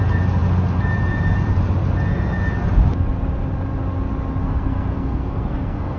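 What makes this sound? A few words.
reversing alarm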